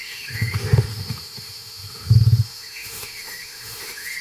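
A tiger growls twice, low and pulsing: first for most of a second, then a shorter, louder growl. A steady high insect chorus and a few bird chirps run underneath.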